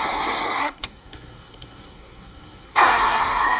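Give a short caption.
Sony ICF-SW35 portable radio playing a weak longwave AM station on 171 kHz, received on its built-in ferrite antenna: mostly hiss and static with the programme faint underneath.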